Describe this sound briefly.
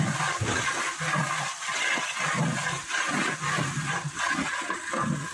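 Steady rushing hiss from a large pot of biryani steaming over a wood fire, with scattered clicks and knocks as a long ladle stirs it.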